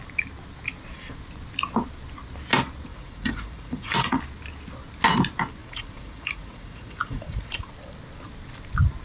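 Close-miked eating of rice and chicken curry by hand: scattered wet smacks, squelches and chewing sounds, with three sharp, loud smacks about a second apart near the middle.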